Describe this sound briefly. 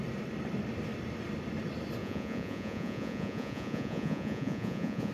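Freight train of empty grain hopper wagons rolling past, the wheels clacking over the rail joints in a steady rolling rumble.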